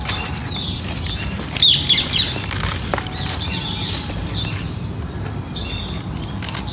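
Birds chirping around a garden bed while pruning shears snip through Swiss chard stalks among rustling leaves. There is a quick run of high chirps about one and a half seconds in and a sharp click about two and a half seconds in.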